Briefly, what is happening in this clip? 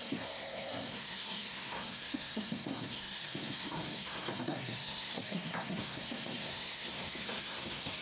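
BR Standard Class 4MT 2-6-4 tank locomotive moving slowly with steam blasting from its cylinder drain cocks, a loud steady hiss. Scattered clanks and knocks from the engine run underneath it.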